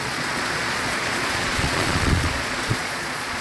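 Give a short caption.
Heavy rain drumming steadily on a corrugated zinc roof and streaming off its edge onto the ground.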